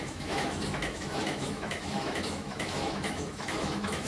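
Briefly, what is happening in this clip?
A spring coiling machine running steadily, feeding wire and forming small coil springs with a fast, even mechanical clatter of repeated clicks.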